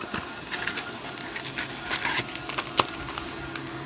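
Foil-wrapped baseball card packs being handled and squared into a stack on a cutting mat: wrapper crinkling with a run of light taps and clicks, the sharpest about three seconds in.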